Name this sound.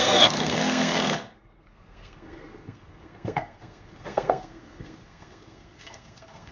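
cordless drill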